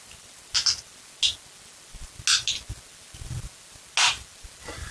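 A handful of small sharp clicks, loudest about four seconds in, from connectors being worked off the end of a model railway track section by hand.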